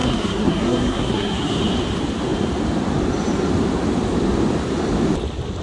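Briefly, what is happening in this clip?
Flash-flood water advancing over a dry gravel wadi bed.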